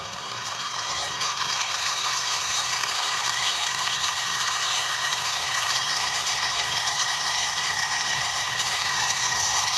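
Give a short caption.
Harbor Freight mini milling machine running, its 1/8-inch end mill taking a pass through aluminium: a steady motor whine with several high tones over the noise of the cut.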